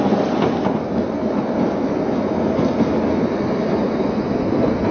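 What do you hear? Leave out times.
Class 483 electric train, ex-London Underground 1938 tube stock, running on the pier track.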